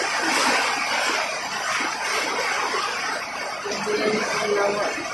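Heavy typhoon rain falling steadily, an even hiss with no letup.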